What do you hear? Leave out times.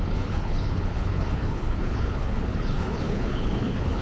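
Steady street traffic noise from vehicles.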